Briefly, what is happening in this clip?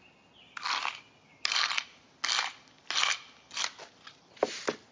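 Repeated scraping strokes of hand tools, a long-handled scraper and a push broom, on a concrete patio as dirt is cleared from the joints.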